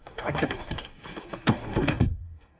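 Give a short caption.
Workshop handling noises: irregular scrapes and knocks as the Nissan Leaf motor is shifted about on its wooden stand.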